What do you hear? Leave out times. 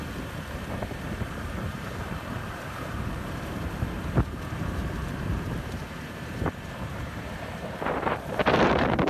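Car driving along a road: steady road rumble with wind on the microphone.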